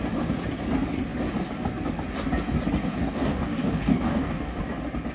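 Train of old compartment-style passenger carriages rolling past close by, its wheels clacking over rail joints and points with a steady rumble. The sound fades away near the end.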